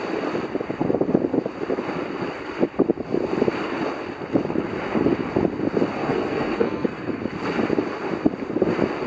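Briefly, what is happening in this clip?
Water rushing and splashing along the bow of a sailing yacht as she cuts through the waves, with wind buffeting the microphone. The noise surges and eases with each wave, and a few brief knocks cut through it.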